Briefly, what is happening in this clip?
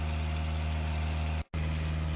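Fishing boat's engine running steadily as the boat cruises through the water, a constant low drone broken by four brief gaps.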